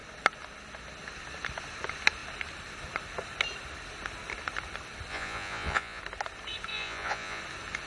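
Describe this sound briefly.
Heavy-rain traffic on a wet multi-lane road: a steady wash of tyre hiss and engines from passing motorcycles and cars, with a low rumble. Frequent irregular sharp ticks of raindrops strike close to the microphone.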